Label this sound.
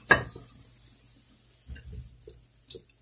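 curry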